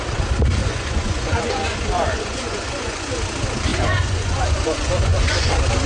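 Rumble of wind and handling on a moving news-camera microphone, with distant voices. A dull thud comes about half a second in and a sharper knock near the end.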